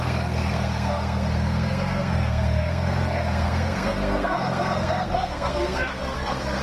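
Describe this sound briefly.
Off-road racing buggy's engine running under load, its pitch rising and falling as it is revved while the buggy climbs out of a deep mud rut, with spectators' voices over it.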